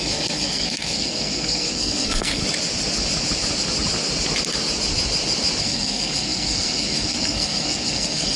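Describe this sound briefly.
Steady high-pitched droning of summer insects, with a few sharp clicks from handling the spinning reel.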